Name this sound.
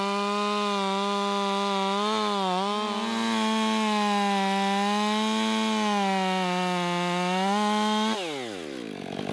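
chainsaw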